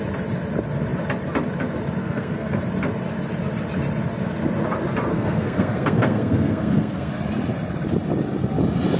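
Kobelco SK200 excavator's diesel engine running steadily as it empties a bucket of sand and gravel into a dump truck's steel bed, with a few sharp knocks scattered through.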